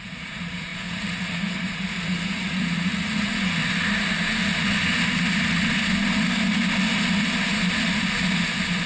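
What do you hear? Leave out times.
Skis running fast on hard, groomed snow with air rushing past the camera.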